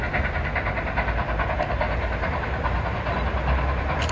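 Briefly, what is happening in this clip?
A train running out of sight: a steady rail rumble that fades in over the first moment.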